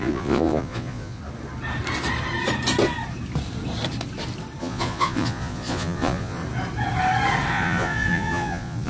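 Chickens calling in the background, with one longer drawn-out call, likely a rooster's crow, a little past the middle. Scattered sharp clicks and taps throughout.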